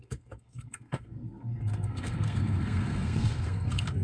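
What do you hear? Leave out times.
A run of sharp clicks and knocks from amplifier circuit boards and parts being handled.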